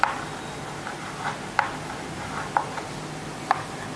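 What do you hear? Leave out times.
Chalk writing on a blackboard: about ten sharp, irregularly spaced taps as the chalk strikes and strokes the board.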